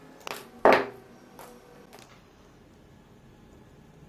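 Hand snips cutting a thin aluminium strip: a few sharp metallic snaps in the first half, the loudest about a second in.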